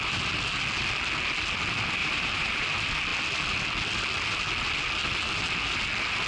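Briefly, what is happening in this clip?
Steady rushing hiss of water spraying past a windsurf board under sail.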